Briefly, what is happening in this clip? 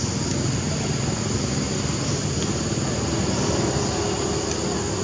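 Steady outdoor ambience: a constant high-pitched insect drone over a low, even rumble.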